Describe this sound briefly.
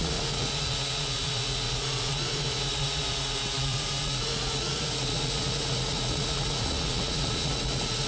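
Syma X8C quadcopter's motors and propellers running steadily in flight, a constant whine heard from the Yi camera mounted on the drone.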